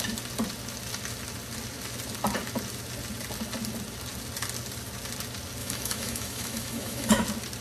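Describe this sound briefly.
Rice and vegetables frying with a steady sizzle in a nonstick skillet as cooked rice is spooned in and stirred, with scattered knocks and scrapes of spoon and wooden spatula against the pans.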